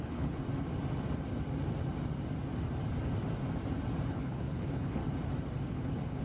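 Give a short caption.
Light piston helicopter in cruise flight, heard from inside the cabin.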